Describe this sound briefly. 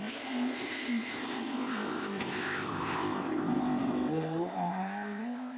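Fiat Grande Punto Abarth rally car coming through a hairpin close by at full race pace: its engine revs high, the note drops through the corner.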